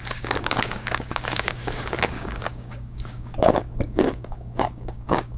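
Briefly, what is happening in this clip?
Edible chalk being bitten and chewed close to the microphone.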